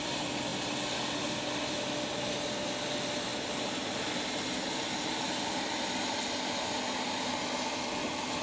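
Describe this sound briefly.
Claas combine harvester running at working speed while cutting cereal: its diesel engine and threshing machinery make a steady, unbroken mechanical drone with a constant low hum.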